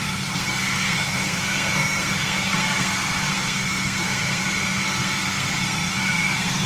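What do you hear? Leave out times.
Gordon Major cylinder vacuum cleaner running steadily while carpet is vacuumed: an even motor whine with several held tones over a low hum.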